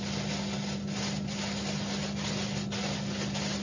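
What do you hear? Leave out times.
Thin plastic roasting sleeve rustling and crinkling in the hands as a stuffed raw duck is slid into it, with many small crackles.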